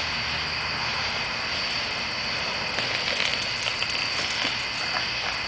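Longboard wheels rolling over driveway pavement: a steady, even rumble, with a few short clicks in the second half. A steady high-pitched drone sits behind it.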